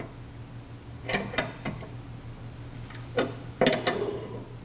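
Steel open-end wrenches clinking against a brass compression fitting on a humidifier water line as the nut is loosened: scattered sharp metallic clicks, with a small cluster of them near the end.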